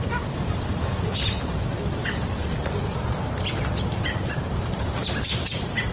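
A flock of American robins in a bare tree giving short, sharp chirping calls, scattered at first and coming in a quick run of several near the end, over a steady low rumble.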